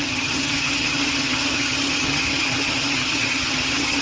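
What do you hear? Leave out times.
Suzuki Katana motorcycle with a Super Combat aftermarket exhaust cruising at a steady speed, its engine note holding one even pitch throughout, mixed with a constant rush of wind and road noise.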